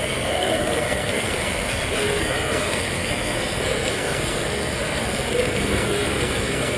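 Steady muffled rumble and rubbing from a GoPro strapped to a greyhound's back as she moves about, with faint distant voices mixed in.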